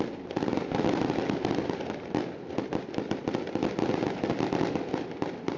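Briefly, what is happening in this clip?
Daytime fireworks display: long volleys of rapid, densely packed bangs and crackling with brief pauses between them.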